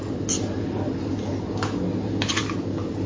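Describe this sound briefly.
A few faint, scattered clicks and scrapes of a steel spoon against a steel bowl as thick mint chutney is spooned out, over a low steady hum.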